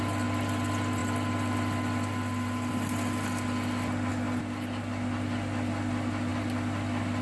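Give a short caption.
Metal lathe running with a steady hum while turning a small stainless steel part.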